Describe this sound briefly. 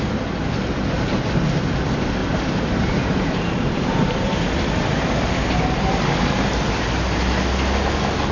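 Tatra T3 tram running past on a tight curve.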